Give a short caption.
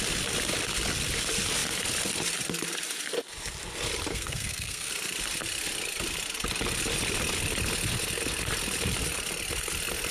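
Giant Trance full-suspension mountain bike riding down a rough dirt and stone trail: a steady rumble of tyres over the ground, with rattles and clicks from the bike as it hits bumps.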